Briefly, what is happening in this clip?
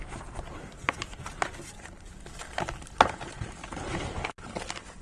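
Reformed gym chalk chunks crushed and crumbled by hand: a continuous run of dry crunching and crackling, with small pieces dropping back onto the pile.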